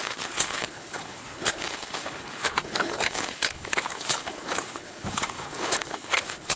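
Hi-Lift jack worked as a hand winch, its handle pumped to take up slack in the steel recovery chain: irregular metallic clicks and clanks from the ratcheting mechanism on the steel bar, with the chain links rattling.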